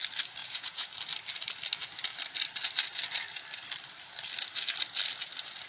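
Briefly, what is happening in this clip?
Catfish adobo simmering in its soy-vinegar sauce in a wok: a steady sizzling hiss.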